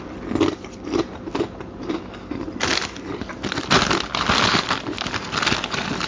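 Mouth chewing with soft regular crunches about twice a second. About two and a half seconds in, a foil snack-chip bag starts crinkling loudly as a hand rummages inside it, and this goes on until near the end.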